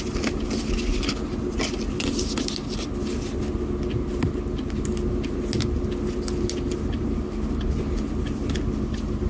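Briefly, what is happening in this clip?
Paper rustling and crinkling as hands handle a kraft paper envelope, paper inserts and a pile of die-cut paper stickers. Scattered small ticks and taps sound over a faint steady hum.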